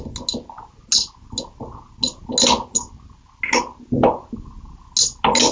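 A 7/16 wrench clicking and clinking against metal bolts as they are tightened into a proportioner's valve block, in irregular sharp strokes with a couple of louder knocks.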